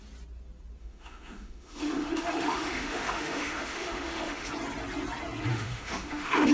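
A toilet flushing, set off by a cat pawing the flush handle: faint at first, then water rushing into the bowl from about one and a half seconds in, louder near the end.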